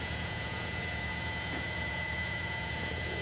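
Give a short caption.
Omni Turn GT-75 gang-tool CNC lathe running under power, its tool slide moving: a steady machine hum with two even, high-pitched whines over it.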